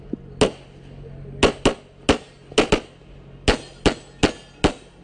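Pistol gunfire in rapid pairs and strings, about a dozen sharp shots. There is a pause of about a second near the start, then the shots come a quarter to half a second apart.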